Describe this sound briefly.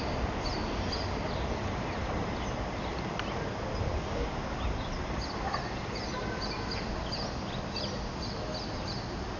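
Outdoor summer ambience.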